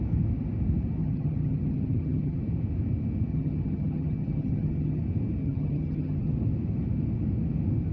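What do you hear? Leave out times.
Inside the cabin of an Emirates Airbus airliner at takeoff thrust: the jet engines and rushing air make a loud, steady deep rumble with a thin high whine on top, through the takeoff roll, liftoff and initial climb.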